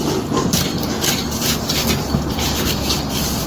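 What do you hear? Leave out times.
Fillet knife ticking and scraping against the rib bones of a golden trevally as the fillet is cut free, a scatter of small sharp clicks.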